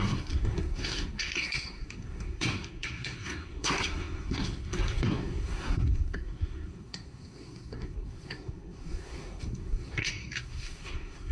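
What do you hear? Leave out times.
Hydraulic bottle jack being set under a tractor and worked with its steel handle. First come scattered metal clicks and knocks.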